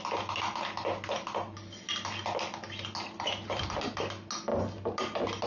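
A spoon clinking and scraping against a glass bowl while stirring a thick yogurt-and-mustard dip, with quick, irregular clinks several times a second.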